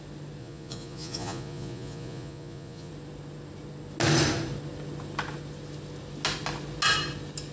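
Kitchenware knocking and clinking on a hard surface: a handful of sharp knocks, the loudest about four seconds in and another loud one about three seconds later, with lighter knocks between.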